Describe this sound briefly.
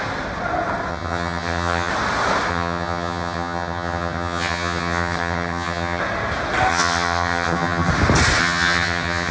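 Thumps and knocks of play during a team sports match over a steady din of background noise.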